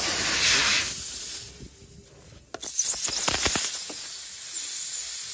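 High, steady hiss of air escaping from a puncture in a Ford Transit Connect's tire as a string plug is worked into the hole with an insertion tool. The hiss drops out for about a second, then returns with a few short scraping clicks.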